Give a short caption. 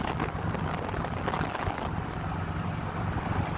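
ZAZ-965 Zaporozhets under way.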